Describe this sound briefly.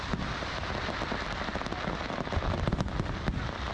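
Fireworks display: a continuous dense crackle of bursting aerial shells, with many sharp bangs throughout and no let-up.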